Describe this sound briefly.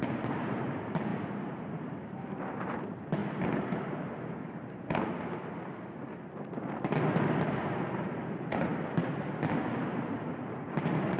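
A professional aerial fireworks barrage at finale pace.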